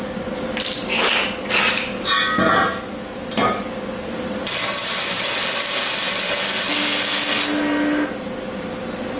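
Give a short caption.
MIG welder arc crackling and sizzling as square steel tubing is welded.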